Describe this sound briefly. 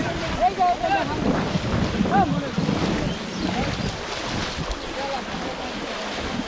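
Shallow muddy water sloshing and splashing as many people wade and work through it, with wind buffeting the microphone.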